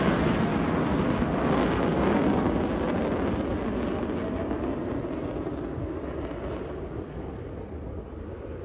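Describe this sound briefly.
Jet noise from an F-35B fighter flying slowly in hover mode.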